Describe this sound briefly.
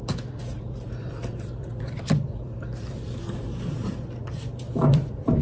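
Tarot cards being handled on a table: a few separate sharp taps and flicks of cards.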